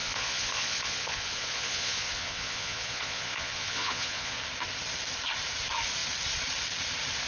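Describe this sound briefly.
Diced tomatoes and peppers sizzling in a wide flat iron pan, stirred with a wooden spatula that scrapes and knocks against the pan.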